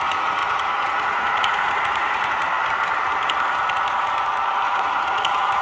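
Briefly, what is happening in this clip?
Model railway passenger coaches rolling past on the track: a steady rattle of small wheels with scattered clicks as they cross rail joints, slowly fading.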